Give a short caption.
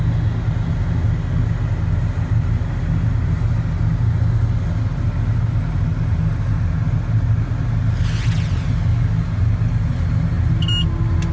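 Aircraft pushback tug's engine running steadily, a low rumble heard from inside the tug's cab.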